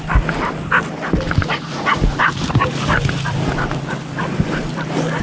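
Pointer dog whining and yipping in short, high calls that come in quick runs, loudest about two seconds in.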